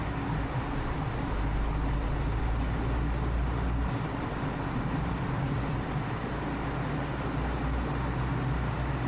Rte des Bauges, Entrelacs, France - Résonances
Le pont du Montcel au dessus du Sierroz, je place le ZoomH4npro dans un tuyau d'écoulement à sec, qui joue le rôle d'un filtre résonateur passe bande, colorant les bruits de l'eau et du passage des véhiculs.